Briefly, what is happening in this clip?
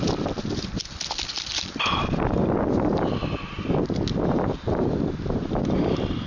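Wind buffeting the microphone, with scratchy rustling and scraping as fingers rub caked soil off a small dug-up metal find held close to the microphone.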